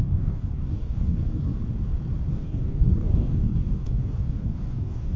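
Steady low rumble of wind buffeting the camera microphone on a moving Yamaha NMAX scooter, mixed with the scooter's running engine.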